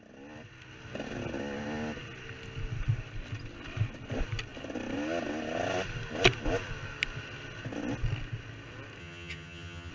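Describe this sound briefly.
KTM 300 two-stroke dirt bike engine revving up and down under changing throttle, with clatter and knocks from the bike over rough ground.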